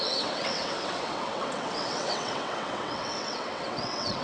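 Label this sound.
bird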